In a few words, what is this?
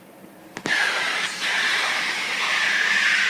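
hiss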